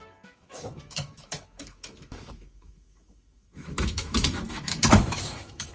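Shiba Inus scrabbling and jumping against a door, paws and claws knocking and rattling it in excitement at someone arriving home. The loud scrabbling starts suddenly about three and a half seconds in, after a few soft knocks and a short quiet gap.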